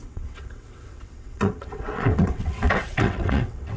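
Handling knocks and clicks of a cordless drill and screw being set against a metal drawer slide on a cabinet side, a run of them starting about one and a half seconds in.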